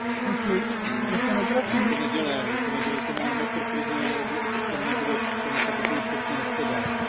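Small quadcopter drone hovering low, its propellers buzzing with a whine that keeps wavering up and down in pitch as the motors adjust.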